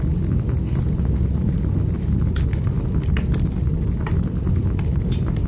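Steady low rumble with sparse crackles and ticks scattered through it, a few more of them about two to four seconds in.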